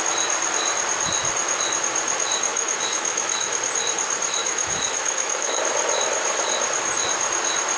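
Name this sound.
insect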